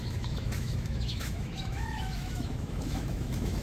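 A rooster crowing faintly in the distance about two seconds in, over a steady low hum.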